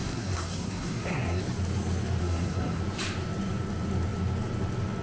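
A steady low mechanical hum with one sharp click about three seconds in, after which a faint thin high tone holds.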